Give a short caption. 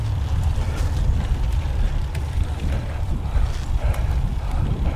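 Wind buffeting the microphone of a helmet-mounted GoPro while cycling, a steady low rumble.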